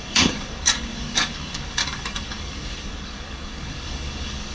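Clicks and taps of a screwdriver and loose screws against the scooter's hard plastic parts as screws are backed out: one sharp click about half a second in, then a few lighter clicks, over a steady low rumble.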